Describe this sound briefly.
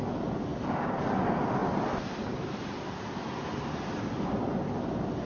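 Sea waves breaking and washing over rocks, a steady rushing noise with wind buffeting the microphone, in an edited, exaggerated soundtrack.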